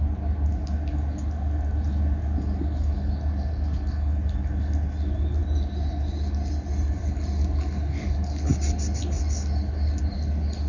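Outdoor street ambience: a steady low rumble with faint scattered ticks, and a brief run of rapid high-pitched chirps about eight and a half seconds in.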